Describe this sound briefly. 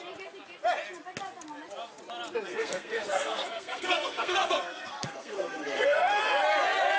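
Many voices of football players and sideline spectators shouting and calling over one another during an amateur match.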